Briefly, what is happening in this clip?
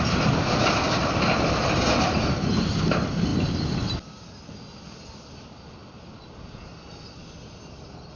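Tipper dump trucks unloading demolition rubble: diesel engines running while broken concrete scrapes and slides out of the raised steel beds, with high metallic squeals.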